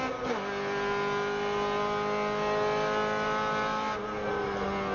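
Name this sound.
car engine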